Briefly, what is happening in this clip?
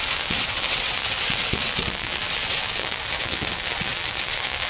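Ground fireworks fountains and crackle effects burning.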